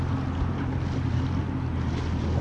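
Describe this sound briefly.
A Yamaha 190 FSH boat's engine idling steadily, with wind buffeting the microphone. Water splashes as a hooked rockfish thrashes at the surface beside the boat.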